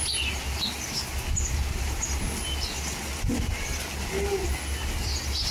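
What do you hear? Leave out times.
Small birds chirping: many short, high chirps scattered throughout, over a steady low rumble.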